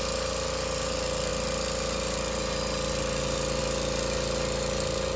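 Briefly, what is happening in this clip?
Norwood HD36 bandsaw mill running under load as the blade cuts through a pine log: a steady engine note with a held whine and sawing hiss.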